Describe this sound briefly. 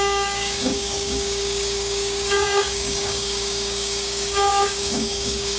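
CNC router spindle running a 2.5 mm single-flute end mill through aluminium plate: a steady high whine over a constant hiss from the air nozzle. A ringing cutting tone drops out and returns several times as the tool moves through the slot pockets.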